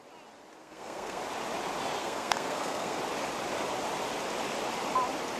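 Rushing water of a fast-flowing river, a steady noise that fades in about a second in, with a single light click near the middle.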